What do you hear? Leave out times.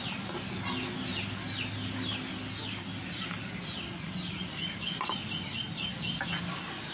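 Chickens clucking and calling.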